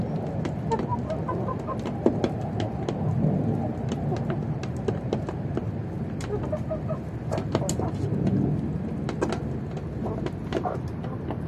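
Flock of Lori (Golin) chickens giving soft clucks and short chirping calls, with frequent sharp taps and clicks throughout.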